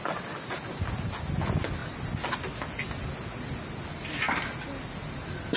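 Crickets chirping in a steady, high-pitched drone. Scattered small knocks, and near the end a loud, sudden clatter with a brief ring as the charcoal grill pot is handled.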